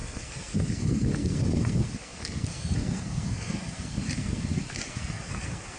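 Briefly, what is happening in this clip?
Seawater surging and sloshing through a narrow lava-rock channel.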